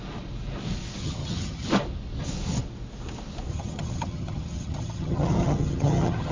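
High-pressure water and foam from a touchless car wash spraying against the car's windshield and body, heard from inside the car as a steady hiss and drumming with a low rumble. It swells in two heavier passes, about one and a half and five and a half seconds in, each with a sharp knock.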